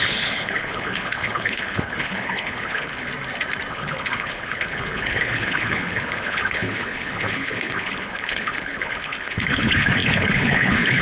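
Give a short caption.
Scuba regulator breathing underwater.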